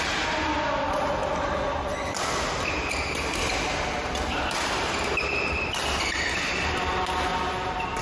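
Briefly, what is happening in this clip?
Badminton rally.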